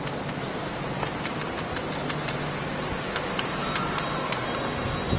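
Class 424 S-Bahn electric multiple unit approaching at low speed: a faint steady hum and hiss with scattered sharp ticks. About two-thirds of the way through a thin electric whine sets in and slowly falls in pitch as the train slows.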